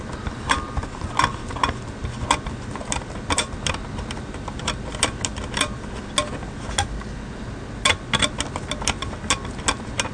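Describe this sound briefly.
Screwdriver working the screws out of a removable drive case's end cap.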